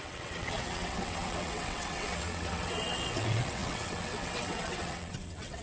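Steady low rumble and hiss of background noise, swelling a little midway, with faint voices.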